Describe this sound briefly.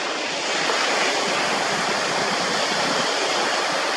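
Sea surf washing onto the shore.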